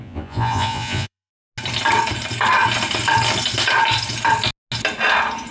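Garlic cloves and green chilli pieces sizzling as they fry in hot oil in a kadhai, with a metal spoon stirring and scraping against the pan in repeated strokes. The sound drops out to silence twice, briefly.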